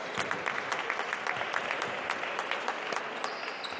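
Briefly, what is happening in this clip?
Basketball bouncing on a court.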